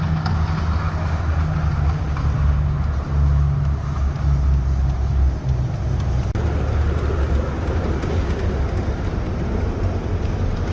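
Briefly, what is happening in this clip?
Ride-on live-steam garden railway train running along the track: a steady low rumble from the wagons rolling on the rails.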